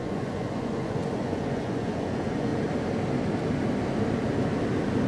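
Strong dust-storm wind rushing and buffeting around a vehicle, heard from inside the cabin as a steady, loud roar that slowly grows louder.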